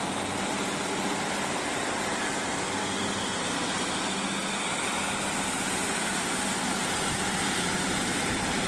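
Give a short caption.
Northern Class 156 two-car diesel multiple unit running through a station: continuous wheel-on-rail and diesel running noise.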